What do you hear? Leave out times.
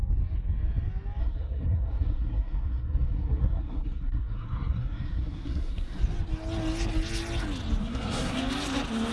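Turbocharged 1JZ straight-six of a Nissan 240SX (S14) drift car revving up and down as it slides sideways, its tyres screeching loudly during the nearest pass.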